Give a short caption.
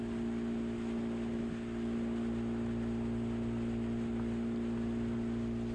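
Outboard motor of a small boat running at a steady cruising speed, a constant drone, with water rushing past the hull.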